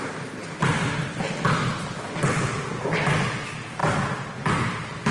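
Basketball being dribbled on a gym floor: seven bounces at a steady pace of a little more than one a second, each echoing briefly in the hall.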